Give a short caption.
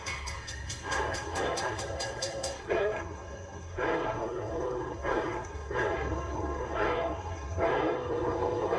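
Amtrak P42DC diesel locomotive horn sounding for the crossings as the train approaches.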